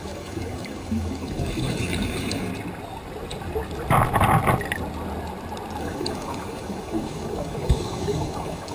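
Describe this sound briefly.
Underwater ambience picked up by a camera sitting on the seabed.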